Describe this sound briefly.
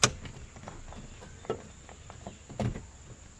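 A few faint plastic clicks and taps as the inner door handle bezel and door trim of a Toyota Corolla E110 are pressed into place.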